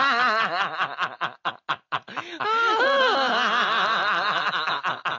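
A person laughing in quick, repeated bursts, in two bouts with a short break about one and a half seconds in.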